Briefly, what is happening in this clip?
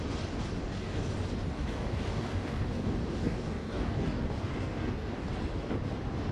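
A westbound BNSF double-stack intermodal train rolling past, its wheels running over the rails with repeated clicks.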